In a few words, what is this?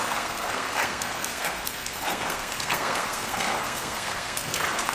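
horse hooves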